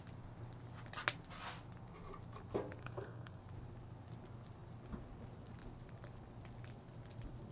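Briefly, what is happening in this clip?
A few sharp clicks and knocks over a faint low hum, as a rack of ribs hanging on a metal hook is lifted out of a barrel smoker past its rebar hanging bars.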